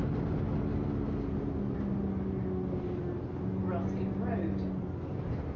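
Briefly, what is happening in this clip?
Bus heard from inside the passenger cabin pulling away.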